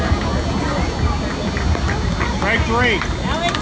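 Spectators' voices talking in the background over a low rumble of wind on the microphone, with a few faint knocks.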